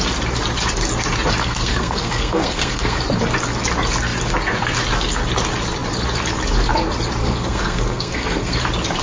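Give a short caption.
Whole chickens deep-frying in hot oil: a steady sizzle dotted with many small crackling pops.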